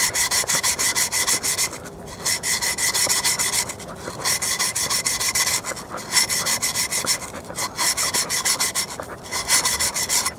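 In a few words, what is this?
sandpaper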